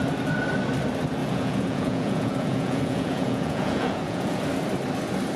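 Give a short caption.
Toronto Line 2 subway train (TTC T1 car) running, heard from inside the car as it leaves the station and picks up speed. There is a steady rumble of wheels on rail.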